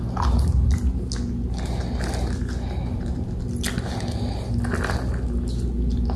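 Puppy crunching dry kibble that has dropped out of a treat-dispensing puzzle ball, a few faint scattered crunches.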